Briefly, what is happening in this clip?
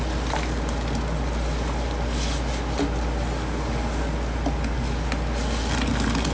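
Gloved hands squeezing and kneading sponges through thick detergent paste in a stainless steel sink: soft squishing and crackling, with a couple of sharp clicks, over a steady low hum.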